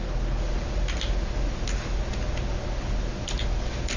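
A handful of sharp, scattered clicks from computer controls at the desk, about six, some in quick pairs, over a steady low hum.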